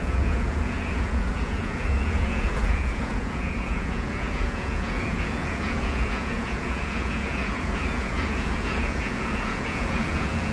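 Cabin of a Scania K250UB midibus under way: its five-cylinder Scania DC09 diesel running steadily, mixed with road and body noise. The deep engine sound is the strongest part.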